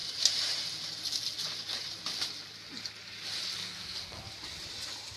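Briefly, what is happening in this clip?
Dry bean plants rustling and crackling as dried pods are picked by hand: irregular small snaps and rustles over a steady high hiss.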